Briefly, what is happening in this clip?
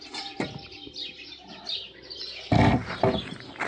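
Small birds chirping and twittering, with a few sharp knocks.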